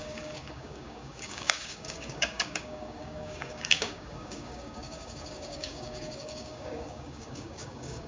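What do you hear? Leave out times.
Small plastic sieve being handled and tapped to sift baking powder into a steel bowl: a few scattered clicks.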